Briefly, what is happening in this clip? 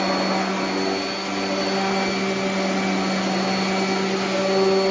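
DeWalt random orbital sander running steadily, its pad sanding the top of a wooden box flush, with a motor hum and whine.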